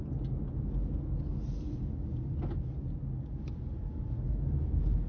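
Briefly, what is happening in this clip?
Steady low rumble of a running vehicle.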